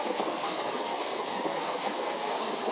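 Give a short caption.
Flash-flood water rushing down a desert wash channel: a loud, steady noise of fast, muddy, debris-laden water.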